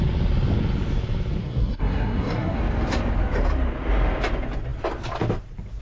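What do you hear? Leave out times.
John Deere 8530 tractor's six-cylinder diesel engine running steadily as it pulls an implement across a plowed field.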